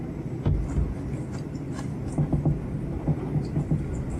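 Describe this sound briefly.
Scattered light clicks and taps of small objects being handled.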